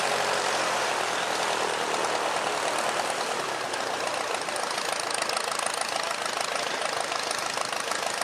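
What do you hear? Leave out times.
de Havilland Moth Minor's four-cylinder Gipsy Minor engine running at low power as the aircraft taxis, a steady fast pulsing beat from the propeller and exhaust.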